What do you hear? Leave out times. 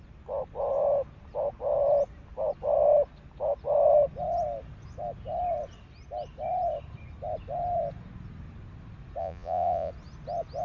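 Spotted doves cooing.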